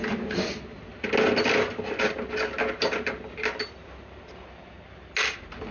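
Small metal tools clinking and clattering as they are handled, with a loud cluster of knocks about one and a half seconds in, scattered clicks after it, and one sharp click near the end.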